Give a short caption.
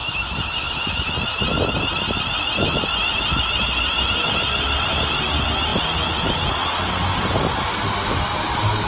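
West Midlands Railway Class 350 Desiro electric multiple unit pulling away: its traction equipment whines in several tones that rise steadily in pitch as it gathers speed.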